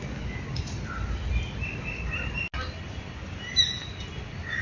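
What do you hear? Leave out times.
Birds calling several times.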